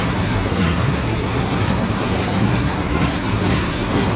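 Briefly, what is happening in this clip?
Freight cars of a mixed freight train rolling past: a steady rumble of steel wheels on rail.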